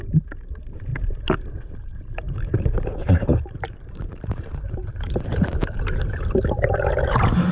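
Underwater noise heard through a submerged camera: a dull rumble of moving water with scattered clicks and bubbling.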